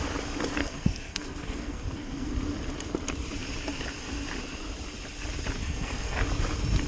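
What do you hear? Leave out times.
Mountain bike riding fast down a dirt singletrack: tyres running over the dirt, wind on the microphone and the bike rattling and knocking over bumps, louder in stretches.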